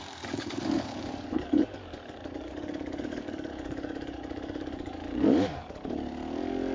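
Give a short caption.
Dirt bike engine running, mostly at a steady idle, with several sharp throttle blips that rise and fall in pitch as the bike is hopped up onto a log.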